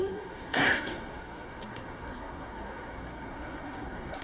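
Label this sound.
cough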